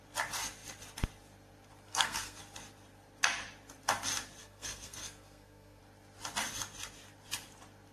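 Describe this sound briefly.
Kitchen knife slicing large red chilies on a wooden cutting board: runs of quick taps as the blade strikes the board, with short pauses between runs.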